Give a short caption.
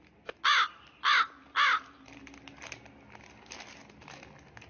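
A crow cawing.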